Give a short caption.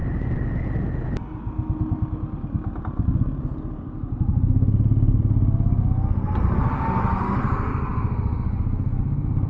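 Motorcycle engine running while riding a rough dirt road.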